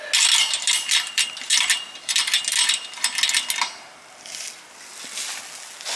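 Small fire in a fire bowl crackling: a quick, irregular run of sharp snaps and pops, easing off for a couple of seconds, then picking up again near the end.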